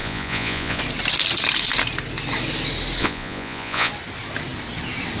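Newspaper crinkling and rustling under hands pressing a sponge onto a freshly couched sheet of wet handmade paper to blot off the excess water. The crinkling is loudest in a burst about one and a half seconds in, with a few short taps and rustles after.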